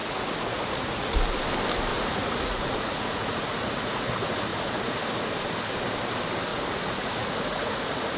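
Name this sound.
stream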